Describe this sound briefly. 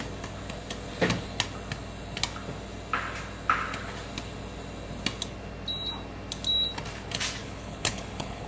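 Popcorn kernels popping inside a covered stainless-steel casserole pot with a glass lid: an irregular stream of sharp pops and taps against the lid over a low steady hum.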